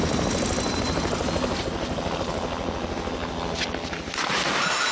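Helicopter rotor chopping in a fast steady beat, slowly fading. About four seconds in, a sudden loud splash of a body falling into a swimming pool.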